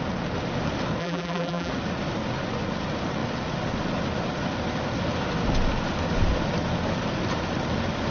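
Steady rain falling on a car roof, a dense even patter, with two brief low thumps about five and a half and six and a half seconds in.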